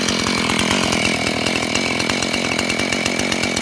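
A small motor running steadily, with a fast rattle and a high whine.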